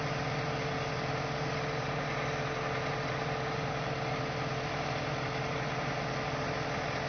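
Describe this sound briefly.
Small engine driving a Job's tears threshing machine, running steadily at a constant speed.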